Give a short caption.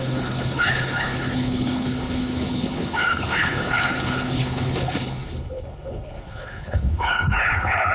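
Domestic turkeys gobbling, several rapid rattling calls in short bouts.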